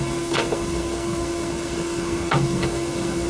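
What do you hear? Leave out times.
A handful of separate clicks, spaced irregularly, over a faint steady hum, as the computer hangs on a loading screen with the busy pointer showing.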